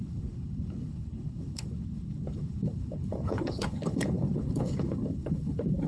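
Irregular knocks and clicks on a plastic fishing kayak as the angler shifts his footing and handles his rod and gear, over a steady low rumble. The knocks start about two and a half seconds in and come thickest near the end.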